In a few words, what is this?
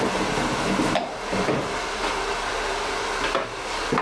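hair dryer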